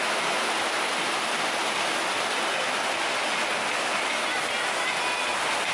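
Whitewater river rapids rushing steadily over and around boulders.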